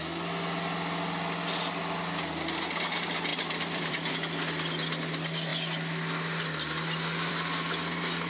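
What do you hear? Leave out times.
Small Komatsu bulldozer's diesel engine running under work, with scattered knocks and rattles.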